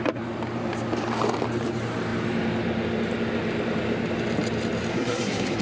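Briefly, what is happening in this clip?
Pool pump motor running with a steady hum.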